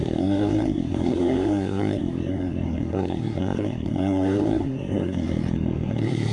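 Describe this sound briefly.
Dirt bike engine running hard while ridden, its pitch repeatedly rising and falling as the throttle is opened and eased off.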